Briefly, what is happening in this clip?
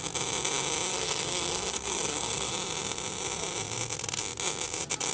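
MIG welding arc running a continuous bead, a steady hiss with scattered crackles.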